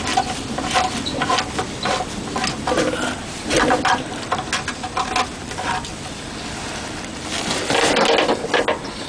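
A hand fumbling among parts in a boat's engine compartment, making light clicks and taps while a padded jacket sleeve rustles. There is a louder stretch of rustling and scraping about seven and a half seconds in.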